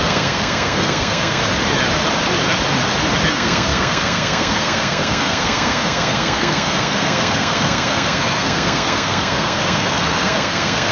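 Water pouring over a low concrete dam into a churning plunge pool: a steady, unbroken rush of whitewater.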